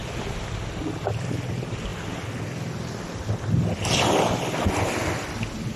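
Small waves washing onto a sand beach, one wash swelling about four seconds in, over a low rumble of wind on the microphone.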